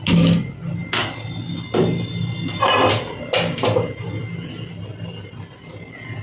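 A few short knocks and clicks as a steel kadai is handled on a steel gas stove and the burner is lit.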